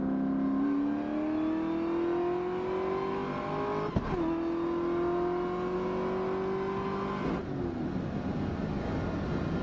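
2003 Mustang SVT Cobra's supercharged 4.6-litre V8 accelerating hard, heard from inside the cabin. The engine pitch climbs steadily, drops sharply at an upshift about three and a half seconds in, then climbs again for a few more seconds before the pull ends.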